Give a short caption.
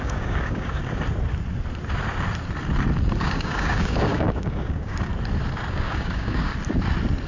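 Wind buffeting the microphone of a camera carried by a skier in motion, a heavy steady rumble, with the hiss and scrape of skis on packed snow.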